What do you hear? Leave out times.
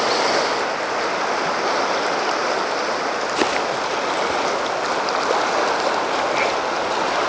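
Steady rush of a fast river's white-water rapids.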